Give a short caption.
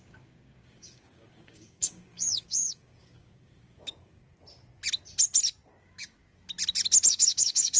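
Sogon (sogok ontong) birdsong.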